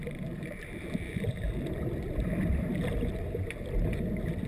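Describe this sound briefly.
Muffled underwater water noise picked up through a GoPro dive housing: a steady low churning rumble of water moving against the housing, with a few sharp knocks.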